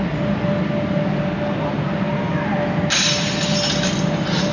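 Longsword blades clashing and clattering together in a quick exchange of blows about three seconds in, with one more clash near the end, over a steady background hum.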